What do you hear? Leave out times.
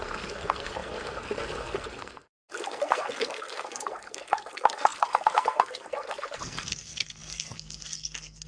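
Water trickling and splashing, crackly and wet, in separate stretches broken by short silent gaps.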